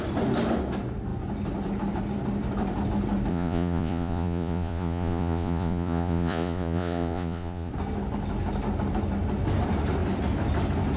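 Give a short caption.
Forge-shop machinery noise.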